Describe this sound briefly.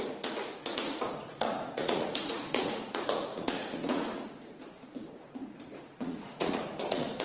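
Unaccompanied tap dancing.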